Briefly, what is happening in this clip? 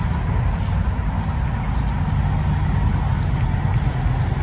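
A steady low rumble that does not change, with a faint steady tone above it.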